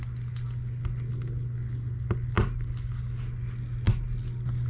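Two sharp metallic clicks about a second and a half apart, with a few faint ticks, as a small hand tool loosens a fastener on an Enjomor hit-and-miss model engine. A steady low hum runs underneath.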